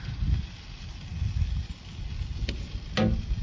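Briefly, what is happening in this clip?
Metal tongs clicking and clanking against a grill grate and a metal sauce pot as chicken drumsticks are lifted and dipped in sauce. There are scattered sharp clacks.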